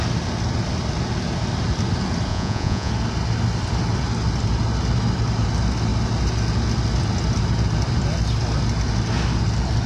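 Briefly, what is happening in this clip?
A 1938 Graham Sharknose's straight-six engine and road noise heard from inside the cabin while cruising: a steady low engine drone over tyre and wind rumble.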